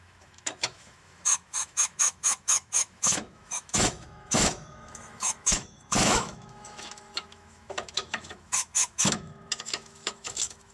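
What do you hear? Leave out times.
Ratcheting wrench clicking in quick, even runs while loosening a rusted rear strut's lower mounting bolt, with metal-on-metal clinks.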